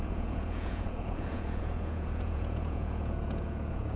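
Sinnis Terrain 125's single-cylinder engine running steadily at low speed, with a noisy hiss of wind and gravel over it.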